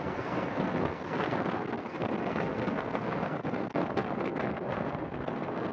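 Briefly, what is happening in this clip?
Running noise of a moving passenger train heard from an open window, with wind rushing on the microphone and wheels clicking on the rails.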